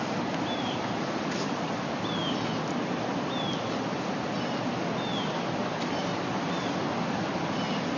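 A bird repeating a short, high chirp about every second and a half over a steady outdoor background hiss.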